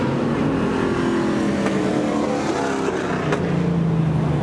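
Street stock race car engines running loud and steady as a car drives along the track, the engine pitch sliding slowly up and down.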